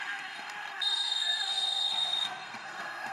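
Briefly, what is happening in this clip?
A group of football players shouting and cheering in celebration, cut through by three long, shrill, high-pitched whistle-like blasts, the last one the longest.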